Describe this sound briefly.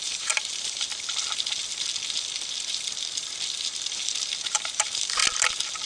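Irregular sharp clicks and crackles picked up underwater, mostly high-pitched, over a faint hiss, with several louder clusters of clicks through the stretch.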